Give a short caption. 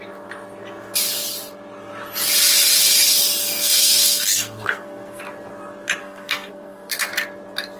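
DeWalt cordless drill boring a pilot hole in plywood in three short runs.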